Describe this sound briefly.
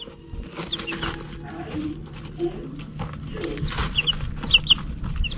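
Baby chicks peeping: many short, high chirps that fall in pitch, often in quick pairs, over a faint steady low hum, growing gradually louder.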